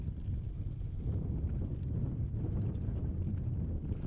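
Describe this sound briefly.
Mountain bike running fast downhill on a rough gravel road.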